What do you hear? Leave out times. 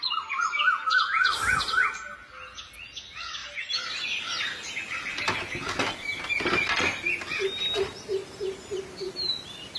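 Birds chirping and calling.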